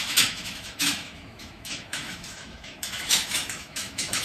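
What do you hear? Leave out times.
Metal trolley leg being twisted by hand into its threaded joint on the mesh-shelf frame: irregular scraping and clicking of metal on metal.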